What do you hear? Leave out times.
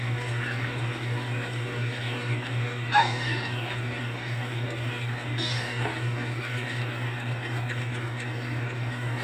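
A steady low hum.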